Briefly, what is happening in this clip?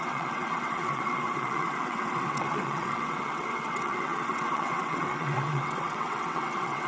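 Boat engine running steadily, heard underwater through a camera housing as a constant hum with fixed tones over a hiss.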